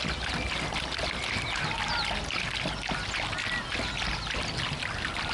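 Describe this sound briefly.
Water glugging and splashing as it pours from a tipped 20-litre plastic container into a pool of water on a sand-and-cement mix.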